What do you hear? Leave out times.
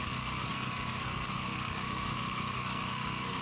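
A 7 kW portable generator's engine running steadily at governed speed under an output test.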